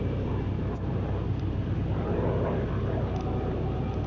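Radial-engined World War II warbird running steadily, its engine sound swelling briefly about halfway through.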